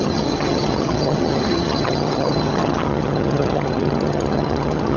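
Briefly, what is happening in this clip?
River water rushing steadily over a shallow grassy riffle.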